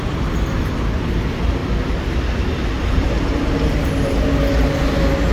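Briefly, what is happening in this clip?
City street traffic: a steady rumble of cars.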